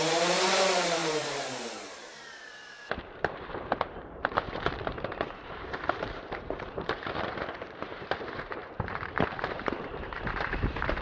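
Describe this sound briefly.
DJI Phantom Vision+ quadcopter's propellers whining, the pitch rising and falling as the motors speed up and slow down.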